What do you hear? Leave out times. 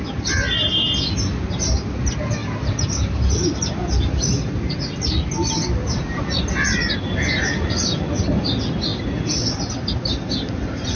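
Many small birds chirping and calling at once, a dense run of short, quick chirps throughout, over a low steady background rumble.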